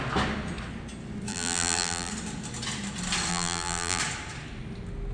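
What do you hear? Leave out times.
Hand chain hoist being worked: the steel chain rattles and clanks as it is pulled.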